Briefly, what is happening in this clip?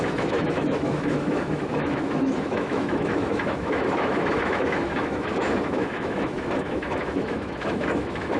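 Hocking Valley Scenic Railway no. 3, a 1920 steam locomotive, running along the track, heard close up at its front pilot.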